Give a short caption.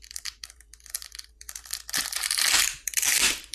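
Adhesive under a smartphone battery crackling and tearing as the battery is pulled up by its pull tab and pried out of the frame.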